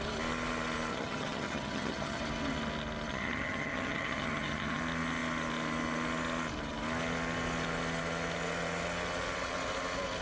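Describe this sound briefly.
A quad bike's small engine running continuously, heard close up, its pitch dipping briefly and picking up again a few times as the throttle eases and opens.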